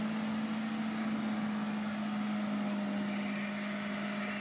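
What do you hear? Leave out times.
Suzuki Samurai's engine revving hard under load in deep mud.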